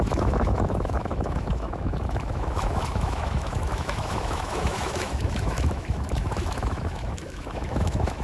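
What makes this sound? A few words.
wind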